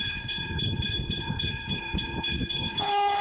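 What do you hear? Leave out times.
Westinghouse Hybrid level-crossing bells ringing in fast, even strikes.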